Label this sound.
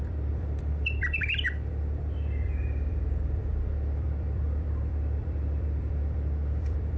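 bulbul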